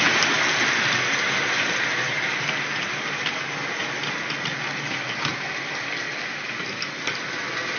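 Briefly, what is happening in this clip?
Model train running round the layout track.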